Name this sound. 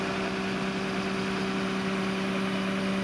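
fire truck engine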